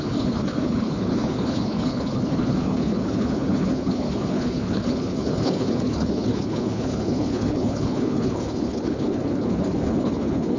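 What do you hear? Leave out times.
Diesel shunter's English Electric six-cylinder engine running steadily as it hauls a coaching train slowly along the platform.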